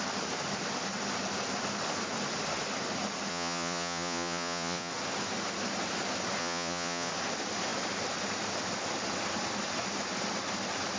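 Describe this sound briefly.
Shallow river water rushing steadily over rocks and boulders, a loud, even rush.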